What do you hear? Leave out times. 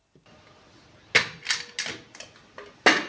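Stainless steel momo steamer pans and tiers being handled and stacked.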